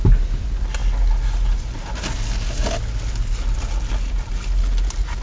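Cardboard takeout box being handled inside a car: scattered rustles and light knocks, with one louder bump about two thirds of half a second in, over a low steady rumble.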